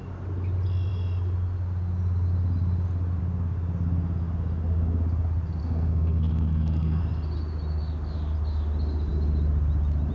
Trihydro industrial site, Lockport, IL, USA - Photographing geo-engineering along Illinois Canal
Just downstream from the asian carp electrified fence, an experimental barrier to keep the invading Asian Carp from reaching the Lake Michigan. Trihydro Corp. is assisting the Army Corps of Engineers in ongoing dredging and engineering operations, morphing these waterways beyond recognition.